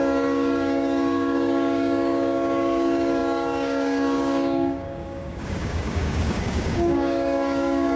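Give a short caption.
Diesel locomotive's multi-chime air horn blowing long blasts for a grade crossing.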